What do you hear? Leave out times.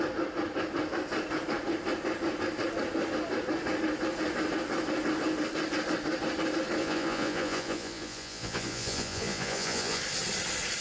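GWR steam railmotor No. 93 working steam, its rapid, even exhaust beats growing louder as it approaches.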